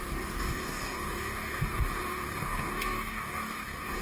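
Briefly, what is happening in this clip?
Go-kart engine running under throttle, heard from on board the kart, its pitch rising and falling as it drives the laps.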